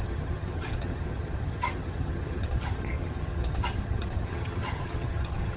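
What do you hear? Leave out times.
Computer mouse clicking: faint single clicks and quick pairs at irregular intervals.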